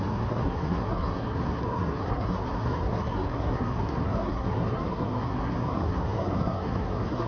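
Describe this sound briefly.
Steady drone of a single-engine propeller plane in flight, heard from inside the cabin: a constant low propeller hum under engine and airflow noise.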